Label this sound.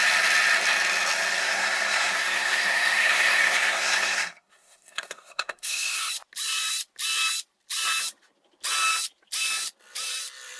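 drill press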